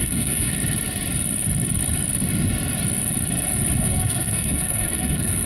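Insects chirring in a steady high-pitched band that swells and eases every second or two, over a faint low rumble.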